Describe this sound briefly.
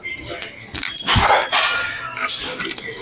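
Pair of dumbbells being picked up and brought onto the knees for an incline press: light knocks.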